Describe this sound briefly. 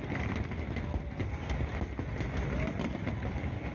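Aerial fireworks bursting in rapid succession, merging into a continuous low rumble with many sharp cracks on top.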